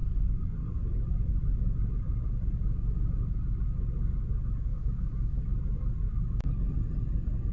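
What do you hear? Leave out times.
Steady low rumble of a vehicle waiting at a traffic light.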